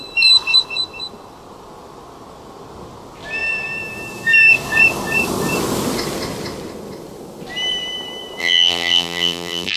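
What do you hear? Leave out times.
Bird-like chirping.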